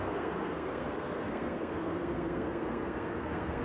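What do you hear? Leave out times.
Airbus A380-861 landing on final approach, its four Engine Alliance GP7200 turbofans giving a steady jet roar. The roar's tone slowly falls in pitch as the airliner passes close by and moves on toward the runway.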